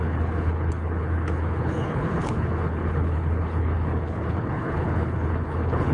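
Steady in-flight cabin noise of an Airbus A320, engine and airflow drone with a strong low hum. A few sharp plastic clicks in the first few seconds as the seatback tray table's latch is turned and the table let down.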